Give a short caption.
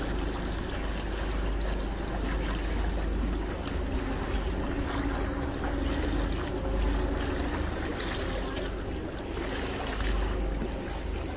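Boat under way, with water rushing and splashing at the bow and a steady low hum. Wind buffets the microphone with a heavy rumble.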